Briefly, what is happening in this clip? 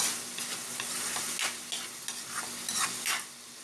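Tuna, egg and onion sizzling in a metal wok.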